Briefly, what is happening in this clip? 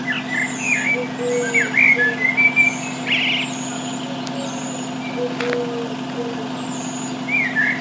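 Small birds chirping and twittering in repeated bursts, over a steady low engine hum from a distant idling bus.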